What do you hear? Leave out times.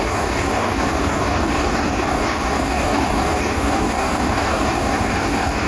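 Mitsubishi Fuso 8DC11 V8 diesel truck engine idling steadily.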